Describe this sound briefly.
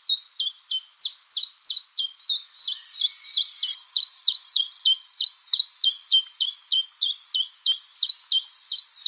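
Common chiffchaff singing.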